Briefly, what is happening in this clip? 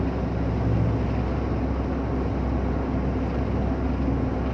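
A car driving on a wet road, heard from inside the cabin: steady engine and tyre noise with a low rumble and a faint steady hum.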